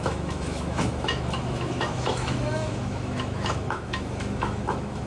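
Wooden pestle pounding and mashing a spicy salad in a large wooden mortar, irregular dull knocks about two a second, with a spoon scraping and turning the mix, over a steady low hum.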